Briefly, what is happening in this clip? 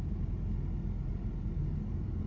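Road and engine noise inside a moving car's cabin.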